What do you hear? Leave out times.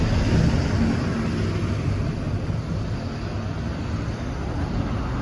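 Road traffic.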